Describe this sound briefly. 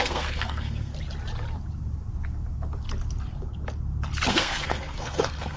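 Water sloshing and splashing against a small skiff in short, irregular bursts, over a steady low hum.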